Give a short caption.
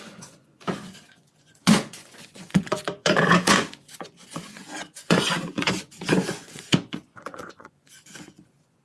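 Scattered knocks, clicks and rustles of kitchen handling at the sink and cutting board.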